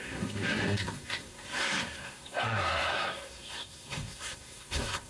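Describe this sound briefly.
Scattered clicks, knocks and rattles from a metal Harbor Freight drywall lift being handled and shifted on the floor.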